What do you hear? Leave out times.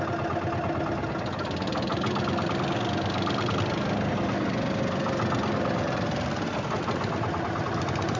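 Engine of a small motorized outrigger fishing boat (pumpboat) running at a steady speed while under way.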